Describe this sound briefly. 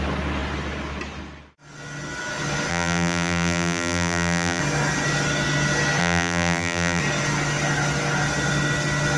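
Steady running noise of factory machine tools.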